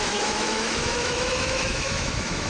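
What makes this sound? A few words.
go-kart engine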